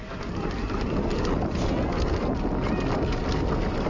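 Mountain bike riding a loose, rocky trail: wind buffets the microphone and the tyres rumble over stones, with many small clicks and rattles from gravel and the bike. The noise swells over the first second or so as the bike picks up speed, then holds steady.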